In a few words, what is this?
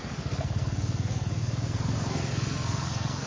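engine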